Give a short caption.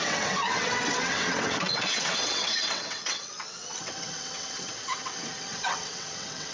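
Electric Heil sideloader garbage truck's automated arm gripping, lifting and emptying a recycling cart.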